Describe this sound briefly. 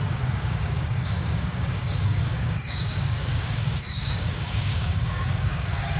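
Outdoor ambience of a steady high-pitched insect drone, with a bird giving short falling chirps in scattered runs, over a steady low hum.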